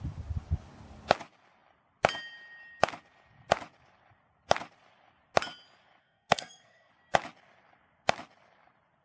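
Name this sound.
pistol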